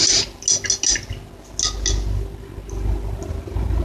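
Painting tools being handled: a short, faint scratchy swish, then four light clicks over the next two seconds.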